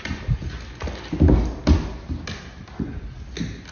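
Paws of two Great Dane puppies thudding and tapping on a hardwood floor as they tussle over a tug toy, in irregular steps and knocks.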